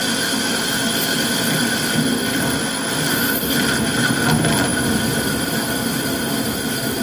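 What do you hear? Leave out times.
Small CNC lathe turning a nylon rod: the spindle and drive run with a steady whine of several high tones over a low hum as the tool cuts.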